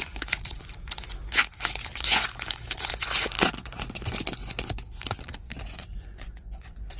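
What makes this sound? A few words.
foil wrapper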